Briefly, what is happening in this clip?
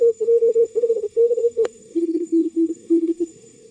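Simulated CW contest audio: fast Morse code, keyed at around 40 words per minute, in short bursts of exchanges from two radios. Most runs are at a higher pitch and a few at a lower one, over a narrow filtered hiss of band noise. A few faint clicks sound in between.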